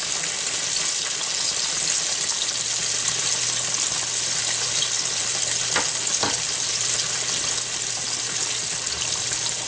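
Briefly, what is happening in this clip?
Flour-dredged grey snapper steaks frying in about an inch of hot oil, a steady dense sizzle.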